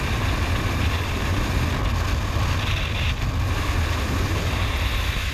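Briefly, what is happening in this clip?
Freefall wind rushing over a helmet-mounted camera's microphone: a loud, steady buffeting rumble.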